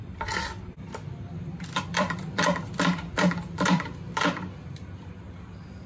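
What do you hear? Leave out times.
Knife chopping crisp vegetables (green bell pepper, cucumber) on a plastic cutting board: quick runs of sharp taps of the blade striking the board, with short pauses between runs.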